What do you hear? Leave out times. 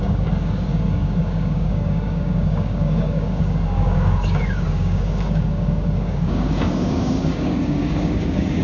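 JCB backhoe loader's diesel engine running steadily under load while it digs and loads soil.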